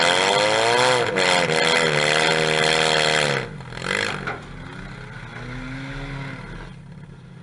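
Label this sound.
car engine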